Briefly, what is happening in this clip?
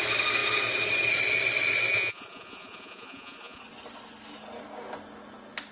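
Bandsaw cutting through a metal bar.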